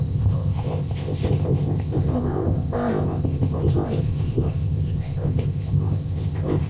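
Newborn Newfoundland puppy squeaks and whimpers: short, wavering high calls, mostly in the first half, over a steady low hum.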